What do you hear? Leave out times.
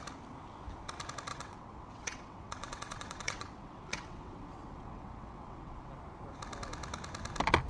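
Airsoft guns firing in short full-auto bursts of rapid clicks, about five bursts in all.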